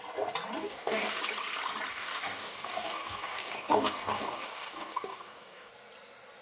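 A 1.6-gallon-per-flush gravity toilet (2001 Peerless Pottery tank on an elongated bowl) flushing: water rushes into the bowl and swirls down the drain. It is loudest about four seconds in and stops abruptly after about five seconds.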